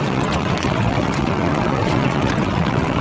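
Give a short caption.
Steady rush of a flowing river, with rain falling on the water and sand as scattered sharp drop ticks.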